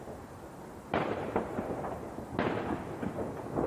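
Fireworks going off: two sharp bangs about a second and a half apart, each trailing off in an echo, with smaller pops between and after them.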